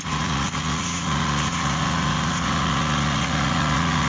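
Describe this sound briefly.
Generator engine running at a steady speed, its hum growing gradually louder.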